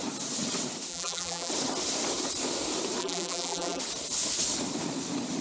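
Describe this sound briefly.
Snowboard scraping and rumbling over firm groomed snow through a series of linked turns.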